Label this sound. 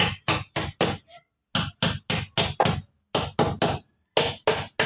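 hammer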